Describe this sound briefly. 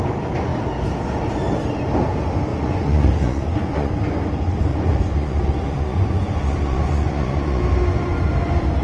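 MTR M-Train electric multiple unit running along the line, heard from inside the car: a steady rumble of wheels on rail, with a faint motor whine that drifts in pitch.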